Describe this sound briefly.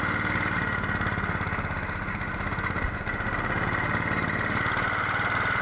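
Single-cylinder 212cc four-stroke engine driving a jet-drive pump, running steadily under way.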